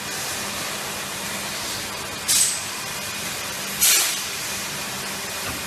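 RP Injection 270 PM-CE PET preform injection moulding machine running, a steady mechanical hum with two short, sharp hisses of air, the first about two seconds in and the second a second and a half later, and a faint click near the end.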